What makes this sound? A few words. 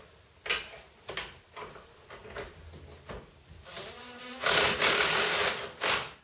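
handling noise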